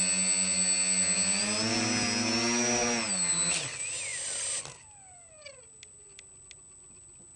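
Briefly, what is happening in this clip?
Drone's electric motors and propellers whining steadily in flight, the pitch sagging and rising a little as it manoeuvres.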